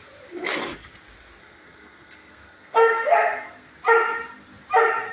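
A dog barking four times, starting about two and a half seconds in: a quick pair, then two single barks.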